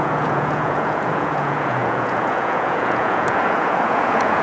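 Boeing 747-8F freighter's four GEnx-2B turbofans heard from a distance as it climbs out after takeoff: a steady jet noise, with a low hum in it that fades out about two seconds in.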